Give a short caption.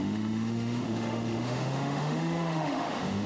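Engine of a lifted 4x4 SUV crawling over trail rocks, its revs rising and falling back a few times as the driver works the throttle.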